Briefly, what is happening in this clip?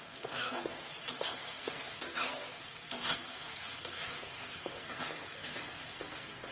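Sliced onions sizzling in hot oil in a metal karahi, with a spatula scraping and tapping against the pan at irregular intervals as they are stirred.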